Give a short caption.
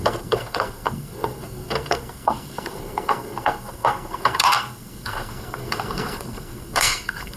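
Torx screwdriver undoing small screws in the plastic housing of a Gtech AirRam vacuum's motor assembly: a run of light, irregular clicks and scrapes.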